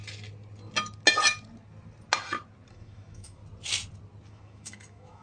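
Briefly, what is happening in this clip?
A metal spatula clinks against a pan and a ridged glass bowl as roasted dried red chillies are scraped and tipped into the bowl.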